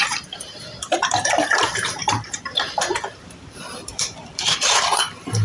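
Water sloshing and gurgling in a glass jar in irregular bursts, with a few light knocks of glass jars handled in a stainless steel sink.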